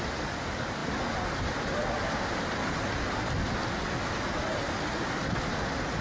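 Floodwater rushing with a steady, dense hiss.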